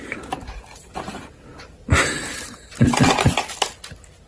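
Small objects being handled: a soft rustle about two seconds in, then a quick run of light clicks and rustles around three seconds in.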